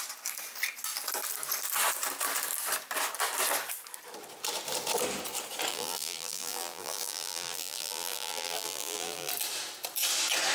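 Stiff aircraft covering fabric being cut and torn away from a wooden wing's ribs and trailing edge: a dense, irregular run of crackles and snaps.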